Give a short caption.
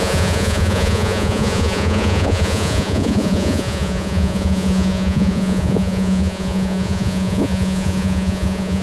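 Tymco 600 regenerative-air street sweeper running, its engine and blower making a steady hum.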